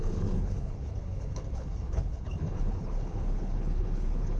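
Steady engine drone and road rumble heard inside the cab of a moving truck, with a few light knocks from the cab about two seconds in.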